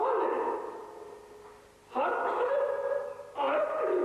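A man giving a speech into a microphone over a public-address system, with his voice carrying in the hall. His speech breaks off twice: a lull of about a second around the middle and a short gap near the end.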